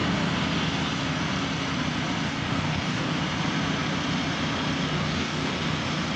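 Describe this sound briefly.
Small gasoline engine on a Norwood Frontier OS-27 portable bandsaw mill running steadily with the saw not cutting, while the log is being set.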